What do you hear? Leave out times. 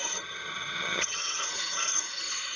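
A small bench grinder's wheel grinding the edge of a forged iron axe head.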